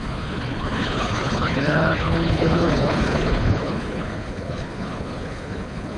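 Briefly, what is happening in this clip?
Shallow surf washing in and breaking around the wader, with wind buffeting the microphone.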